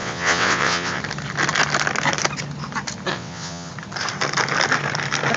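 White ibises pecking popcorn off dirt ground with their long bills: dense, rapid clicking and pattering that sounds like ducks eating. It thins out around the middle and picks up again.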